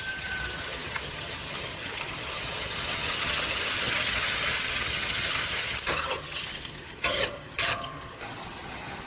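Food frying in a pan, a steady sizzle, with two sharp knocks near the end.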